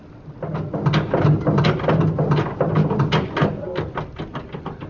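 Small wooden display shelves rattling and knocking as a hand lever rocks an earthquake-shaking demonstration rig, a rapid irregular clatter that starts about half a second in and dies down near the end.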